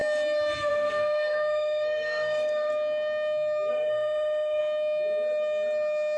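Conch shell (shankha) blown in one long, steady note, as at a puja.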